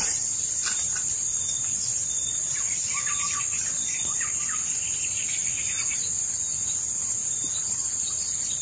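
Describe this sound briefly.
Steady high-pitched drone of insects.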